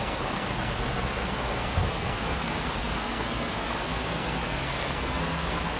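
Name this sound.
background noise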